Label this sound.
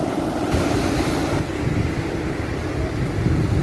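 wind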